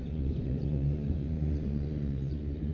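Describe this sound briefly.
Rolling thunder, a long low rumble that fades slowly away. A faint high chirp repeats steadily throughout.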